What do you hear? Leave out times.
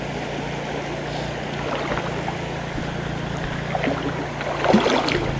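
Shallow creek water flowing steadily over stones and around the wader's legs.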